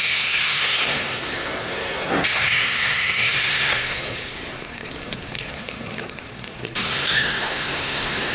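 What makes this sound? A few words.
factory machine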